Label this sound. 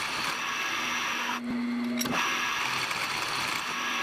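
milling machine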